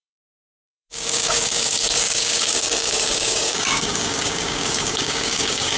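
Jeon sizzling in hot oil in a frying pan: a steady hiss with scattered small pops. It starts suddenly about a second in.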